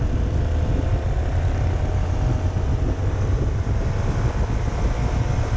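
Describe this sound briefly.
Motorcycle riding with heavy wind buffeting the microphone.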